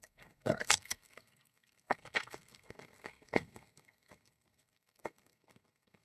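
Foil wrapper of a Panini Prizm football card pack crinkling and tearing as it is pulled open. The sound comes in a few short bursts, the loudest about half a second in.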